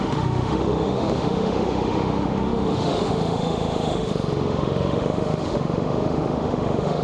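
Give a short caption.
Onboard sound of a petrol go-kart engine running hard, its note rising and falling as the kart speeds up and slows through the corners. A few brief high-pitched squeals cut in over it at intervals.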